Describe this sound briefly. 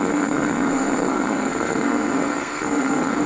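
Shazizz coil, a homemade Tesla coil, running.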